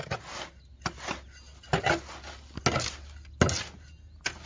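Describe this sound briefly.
A garden hoe scraping and chopping through a mix of play sand, topsoil and wood ash in a steel wheelbarrow.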